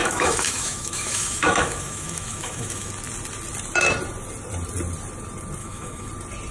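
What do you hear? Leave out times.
Hamburger patty sizzling in a frying pan on a gas burner, with clanks of metal pans.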